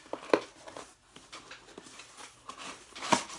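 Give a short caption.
A cardboard shipping box being torn and pried open by hand: tape and flaps ripping and scraping, with three sharp knocks of cardboard against the table.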